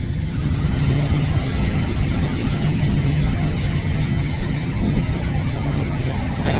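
Wind rumbling on the microphone over a steady low rumble; near the end a brighter hiss joins in as a jet airliner on final approach draws near.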